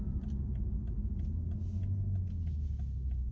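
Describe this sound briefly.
Cabin sound of a BMW M550d xDrive on the move.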